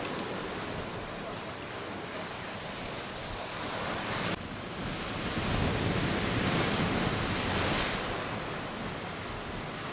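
Storm surf breaking on the shore in a gale, with wind buffeting the microphone: a steady roar of rushing water that swells and eases, with a sudden step in the sound about four and a half seconds in.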